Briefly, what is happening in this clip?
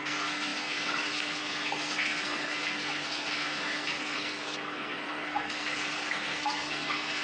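Steady trickling and splashing of water circulating in a large aquarium, with fine crackles of bubbles and a steady low hum underneath.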